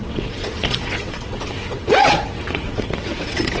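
The metal zipper of a canvas cosmetic pouch is pulled open in one quick stroke of about half a second, midway through. A few faint handling sounds of the fabric come before it.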